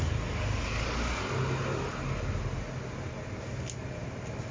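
Steady low rumble of road traffic from passing vehicles, with a short click about three and a half seconds in.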